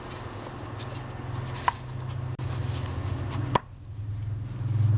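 Plastic handling noise as a lawnmower air filter's plastic cover is pressed back onto its cartridge, with two sharp clicks, about two seconds in and just before four seconds, over a steady low hum.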